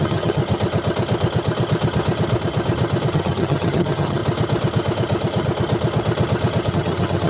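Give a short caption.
Engine of a small outrigger fishing boat running at a steady speed, with an even, rapid beat and no change in pace.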